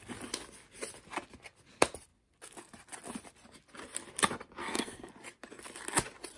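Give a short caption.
A cardboard box and its paper and plastic wrapping being opened and handled by hand: irregular rustling and tearing of packaging with scattered taps and knocks.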